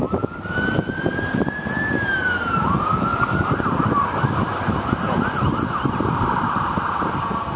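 Emergency vehicle siren: a wail that rises, holds, falls and rises again, then switches to a fast warbling yelp before settling into steady tones near the end.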